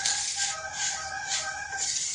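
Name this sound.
hand mixing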